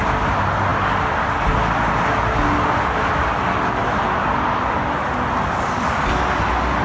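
Steady noise of heavy motorway traffic on the M25, many cars and lorries passing on the multi-lane carriageway below with no single vehicle standing out.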